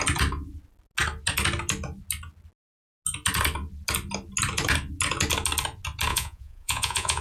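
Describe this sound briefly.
Computer keyboard typing: quick runs of keystrokes in bursts, broken by short pauses.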